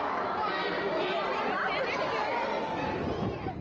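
Many children's voices chattering and calling over one another, echoing in a large gym hall. The chatter cuts off shortly before the end.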